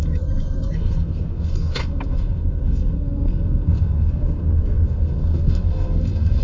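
Car driving slowly, heard from inside the cabin: a steady low rumble of engine and tyres, with a few light clicks.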